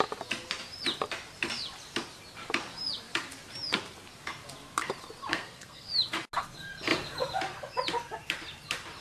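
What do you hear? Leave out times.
Chickens peeping.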